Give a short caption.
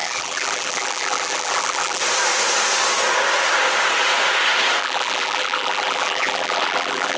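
Jet noise of the Red Arrows' BAE Hawk T1 formation flying overhead.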